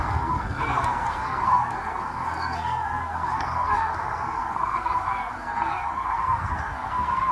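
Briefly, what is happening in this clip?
A large flock of common cranes calling in flight overhead: a dense, continuous chorus of many overlapping calls.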